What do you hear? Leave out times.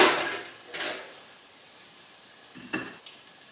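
Table knife scraping and spreading avocado onto toast, with utensils knocking against a ceramic plate and bowl: a few separate scrapes and clicks.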